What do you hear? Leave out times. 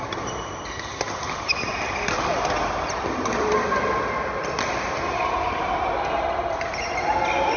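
Badminton rackets striking shuttlecocks in short, sharp smacks at irregular intervals, mixed with people talking.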